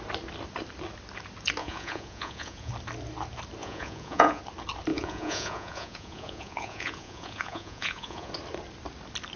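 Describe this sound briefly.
Close-miked chewing and biting while eating rice and side dishes by hand: many short, irregular crunches and wet mouth clicks, with fingers squishing rice in a bowl.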